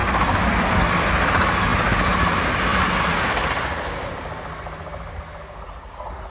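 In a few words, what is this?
train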